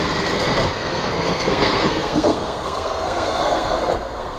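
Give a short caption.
Express train hauled by a WAP-7 electric locomotive passing at speed on the adjacent track: a steady rush of coaches with the clickety-clack of wheels over rail joints.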